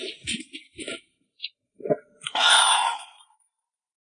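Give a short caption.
Close-miked eating sounds of cold noodles in red chili oil being slurped up and chewed.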